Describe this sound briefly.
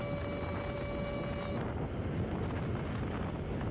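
Riding noise on a moving motorcycle: wind rushes over the microphone above the engine.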